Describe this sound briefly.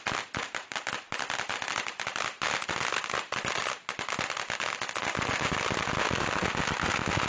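Ground firework fountain burning, throwing out crackling stars: a dense, continuous crackle of small pops.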